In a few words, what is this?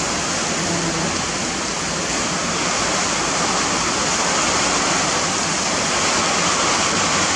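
rain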